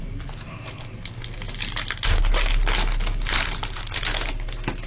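Foil wrapper of a 2020-21 Panini Flux basketball card pack being torn open and crinkled by hand. It comes as a dense run of crinkling from about two seconds in until shortly before the end, after a few faint ticks.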